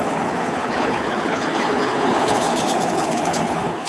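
A vehicle passing close by on the street, a loud steady rumble with some engine hum that fades about four seconds in.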